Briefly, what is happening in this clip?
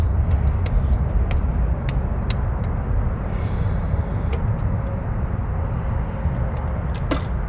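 C-17 Globemaster III's four turbofan engines on final approach, a steady distant low rumble, with scattered faint sharp clicks over it.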